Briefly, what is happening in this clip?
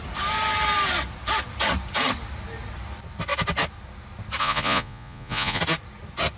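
Milwaukee Fuel cordless drill/driver running in short bursts, driving small stainless machine screws into speaker trim rings.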